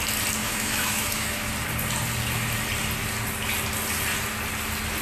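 Handheld shower sprayer running steadily, water spraying onto hair and splashing into a shampoo basin as the hair is rinsed.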